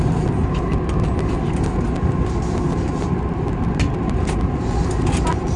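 Odakyu 8000 series electric train running, heard from the driver's cab: a steady low rumble with scattered short clicks and knocks.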